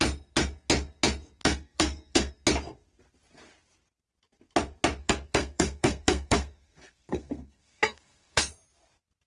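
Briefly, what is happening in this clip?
Hand hammer striking red-hot steel clamped in a vise: sharp metal-on-metal blows, first spaced out evenly.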